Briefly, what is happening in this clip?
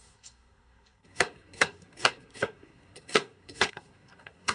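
Food frying in a hot pan: first a quick series of sharp clinks of a utensil against the pan.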